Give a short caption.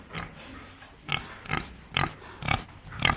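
Pig grunting.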